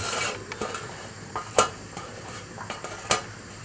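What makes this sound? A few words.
baking tray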